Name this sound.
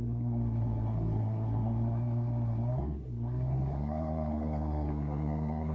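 car engine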